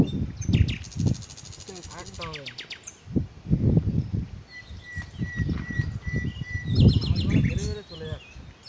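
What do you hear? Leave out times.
Wild birds chirping and trilling repeatedly.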